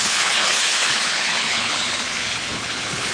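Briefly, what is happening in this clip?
Hurricane wind gusting and rain hissing in through the open side window of a moving truck, with wet-tyre rush from a passing car.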